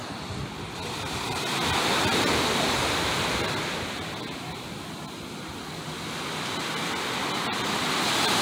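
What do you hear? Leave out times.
Small waves breaking and washing up a sandy beach.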